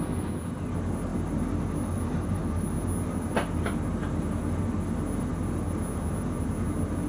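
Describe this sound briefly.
Laser cutting machine running while it cuts paper.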